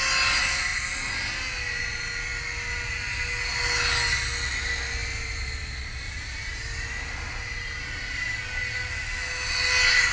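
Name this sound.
RC airplane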